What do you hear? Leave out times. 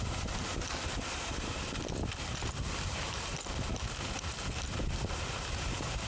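A moving dog sled: its runners hiss steadily over snow while wind buffets the microphone, with small ticks and knocks from the sled.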